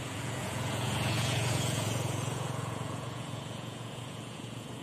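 A motor vehicle driving past on the road: its engine hum and road noise grow louder to a peak about one and a half seconds in, then fade away.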